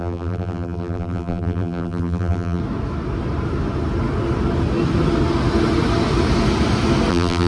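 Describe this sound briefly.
A Russian Railways locomotive-hauled passenger train rolling past close by.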